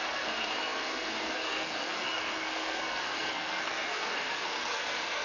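Handheld hair dryer running steadily while blowing onto a section of hair: a loud, even rush of air with a thin high whine in it.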